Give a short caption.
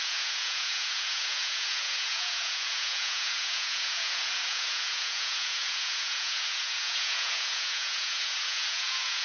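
Large park fountain jet spraying and splashing into its basin: a steady, even rushing hiss.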